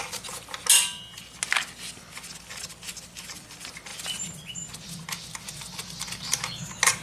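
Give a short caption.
Metal hand tools clicking and clinking against a motorcycle's shift lever and its fastener as the lever is taken off: a quick string of sharp metallic clicks.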